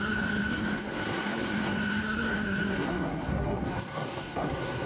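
Automatic stator coil winding and inserting machine running: a steady motor whine over a rushing noise that stops about three seconds in, followed by a few sharp clicks and knocks of the machine's actuators.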